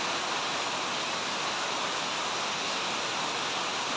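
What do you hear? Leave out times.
Heavy typhoon rain falling steadily, an even, constant hiss.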